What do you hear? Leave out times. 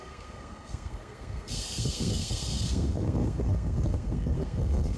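R32 subway train rumbling slowly along the elevated track.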